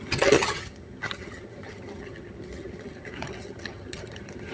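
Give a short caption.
Cardboard boxes and flaps being pulled and shifted inside a packed shipping carton: irregular knocks, scrapes and rustles of cardboard against cardboard.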